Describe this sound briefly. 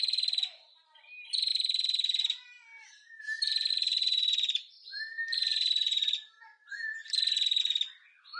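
A female prenjak chattering in a repeated buzzy, rattling call.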